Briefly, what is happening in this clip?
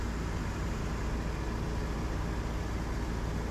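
Combine harvester running at working speed with its unloading auger pouring wheat into a trailer: a steady, loud machine noise with a deep low hum.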